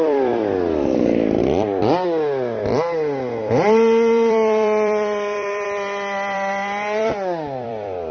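Stihl 084 AV chainsaw with a 32-inch bar, bored out to 130 cc, revving up and down several times, then held at full throttle in a cut through a large log. About six and a half seconds in, the throttle is released and the engine winds down, and the sound dies away near the end.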